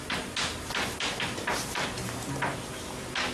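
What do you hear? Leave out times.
Chalk writing on a blackboard.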